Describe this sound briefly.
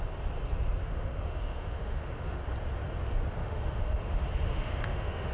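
Airbus A320neo-family jet airliner taking off.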